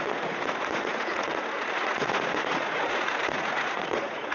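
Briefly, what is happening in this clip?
Aerial fireworks shells bursting one after another in a dense run of bangs and crackling.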